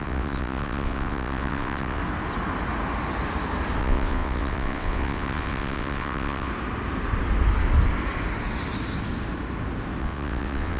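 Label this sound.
vehicle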